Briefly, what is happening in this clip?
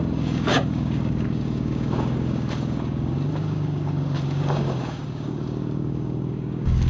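A 2005 Jeep Liberty's engine running at crawling speed off-road, its pitch rising and falling with the throttle. Scattered knocks come through it.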